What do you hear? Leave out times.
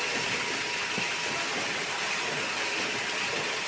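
Steady mechanical din of a whisky bottling plant's packing line.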